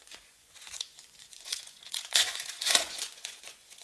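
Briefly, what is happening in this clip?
Foil trading-card pack wrappers being torn open and crinkled by hand, in short intermittent bursts.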